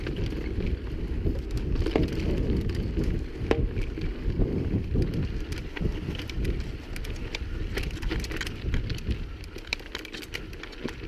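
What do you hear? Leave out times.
Mountain bike riding fast down a dirt and gravel trail: constant rumble of tyres over the ground with many sharp clicks and rattles from the bike on rough stones, under heavy wind noise on the microphone.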